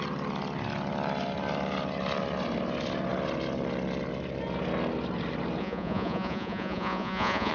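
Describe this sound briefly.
North American T-6 Texans flying past, their Pratt & Whitney R-1340 nine-cylinder radial engines and propellers droning steadily.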